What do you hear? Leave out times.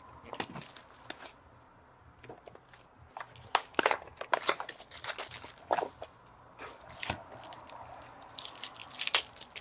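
Trading-card pack wrappers being torn open and crinkled, with the cards rustling in the hands: irregular sharp crackles and rustles.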